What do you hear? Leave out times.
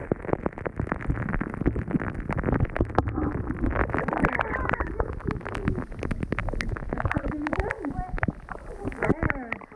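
Bath water sloshing and churning, heard from a camera held under the water in the tub: dull and muffled, a rumble full of knocks and bumps.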